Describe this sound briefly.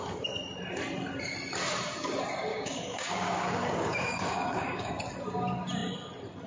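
Badminton rackets striking the shuttlecock in a doubles rally, a string of sharp smacks at irregular intervals, echoing in a large hall with voices in the background.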